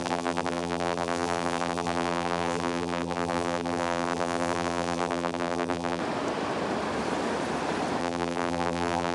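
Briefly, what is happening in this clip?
Steady rush of flowing river water, an even noise that holds level throughout.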